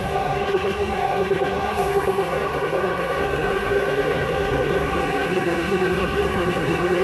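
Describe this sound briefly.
Case skid steer running at high revs with its hydraulics driving the Bobcat stump-grinder attachment: a steady machine whine over the diesel engine.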